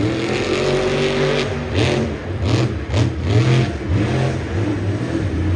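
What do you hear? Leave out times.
Supercharged monster truck engine revving hard, its pitch rising and falling as the throttle is worked.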